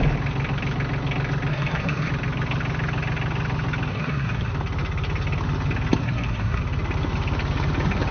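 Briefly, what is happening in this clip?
Compact tractor engine running as it carries a log in its front-loader grapple.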